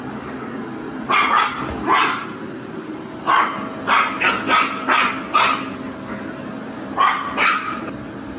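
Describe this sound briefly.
A Maltese dog barking in short, sharp groups of one to six barks over the steady noise of a vacuum cleaner running: scared barking at the vacuum.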